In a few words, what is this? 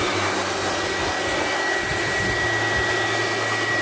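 electric blower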